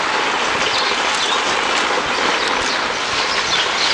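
Steady rushing noise of a motorcycle ride over a cobbled street: tyre and wind noise with faint scattered rattles and ticks.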